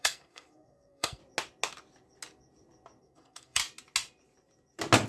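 Sharp plastic clicks and knocks from a black plastic toy AK-style rifle being handled, about eight separate clicks spaced irregularly, with a louder cluster of knocks near the end.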